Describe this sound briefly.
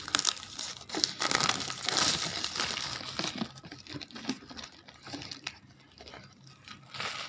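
Plastic packaging on a cup of Samyang carbonara Buldak ramen crinkling as it is handled. Scattered crackles come first.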